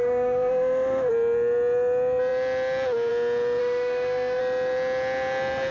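Yamaha R6 inline-four engine at high revs under full throttle, its pitch climbing slowly. It dips briefly on quick upshifts about one and two and a half seconds in, then eases near the end.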